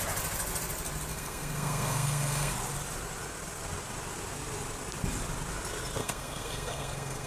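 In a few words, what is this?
fabric handling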